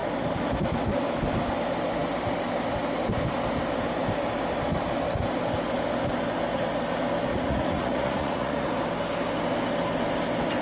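1971 McGraw Edison Thomas Edison 6,000 BTU window air conditioner running on cool: a steady rush of fan air over the hum of its compressor, which runs smooth and really quiet on freshly replaced compressor mounts. A few soft low bumps come and go.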